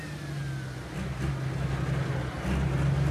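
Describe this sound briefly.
Pro Stock pulling tractor's turbocharged diesel engine revving up as the pull starts and running flat out, its turbocharger whine climbing to a high, steady pitch.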